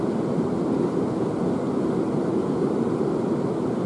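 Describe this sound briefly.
Fast river current rushing over rocks, a steady loud rush of water.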